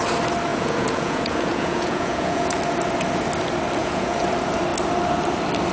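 Newborn Sphynx kittens suckling at their mother, making soft, irregularly spaced clicks over a steady low hiss and faint hum.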